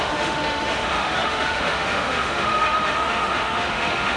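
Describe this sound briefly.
O scale two-rail model steam train running on the layout track.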